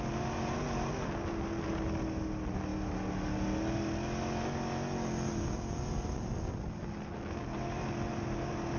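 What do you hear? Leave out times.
A dirt-track sportsman race car's V8 engine running hard, heard from inside the cockpit.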